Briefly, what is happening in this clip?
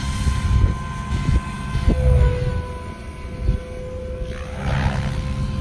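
SAB Goblin Black Thunder radio-controlled helicopter flying aerobatics: its rotor blades whooshing over a steady high whine.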